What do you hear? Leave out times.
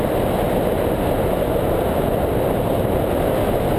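Steady rush of airflow buffeting the microphone of a camera mounted on a hang glider's wing in flight: a loud, even wind noise that holds unchanged throughout.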